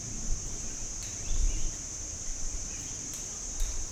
Soundscapes > Nature
Forest Ambience, Monk’s Trail, Chiang Mai, Thailand (March 7, 2019)
This is a field recording captured along the Monk’s Trail in Chiang Mai, Thailand, on March 7, 2019. The soundscape includes natural forest ambience with birdsong, insects and rustling leaves.
ambience, birds, Chiang, field, insects, jungle, Mai, monk, nature, recording, Thailand, tropical